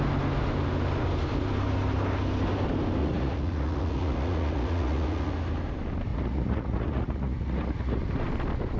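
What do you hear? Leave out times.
Adventure motorcycle engine running on the move, with steady wind buffeting the microphone.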